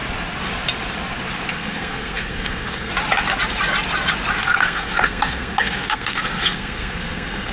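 Steel spoon stirring glue and activator in a stainless-steel bowl, clinking and scraping against the metal in a quick run of clicks from about two and a half seconds in to about seven.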